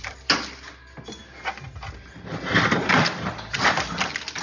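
Handling noises from a car's wiring harness being pulled and sorted by hand: a sharp click about half a second in, then rustling with small knocks from about halfway through.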